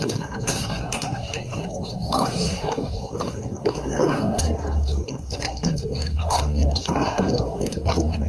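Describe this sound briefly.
Two people eating rice and curry with their hands: close-up chewing and mouth sounds, with fingers mixing rice on plates and many small clicks.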